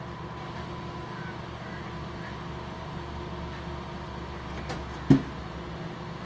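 Steady machine hum with a thin high tone running through it, and one sharp knock nearly five and a half seconds in.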